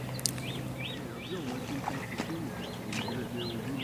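A bird calling over and over, a run of about seven short rising-and-falling notes starting about a second in, with a few sharp clicks among them.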